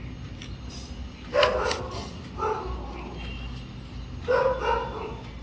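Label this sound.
dog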